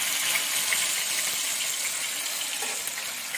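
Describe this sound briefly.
Marinated, masala-coated fish pieces sizzling steadily as they shallow-fry in hot oil on an iron tawa.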